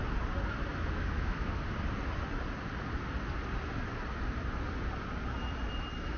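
Street traffic: a lorry's engine running as it pulls through a junction, a steady low rumble. A faint, steady high-pitched tone comes in near the end.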